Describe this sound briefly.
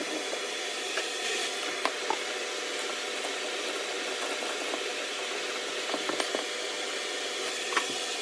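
A steady machine-like hum and hiss, with scattered light clicks and knocks as the plastic sink drain trap and its fittings are handled.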